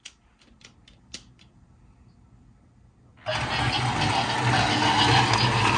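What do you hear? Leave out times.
Battery-powered toy train's electric motor and plastic gears whirring as it drives along.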